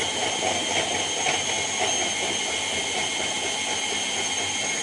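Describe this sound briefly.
K-45 electric drum drain snake running in a blocked shower drain, its motor whining steadily as the cable turns.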